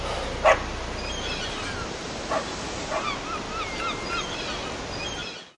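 Seal barking and calling over the steady wash of sea water: one loud short bark about half a second in, a couple of weaker ones, then a run of quick rising-and-falling yelps, about four a second. The sound cuts off abruptly just before the end.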